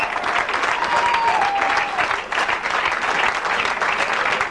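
A large audience applauding: dense, continuous clapping from many hands.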